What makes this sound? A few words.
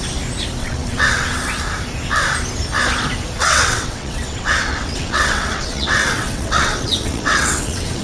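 crow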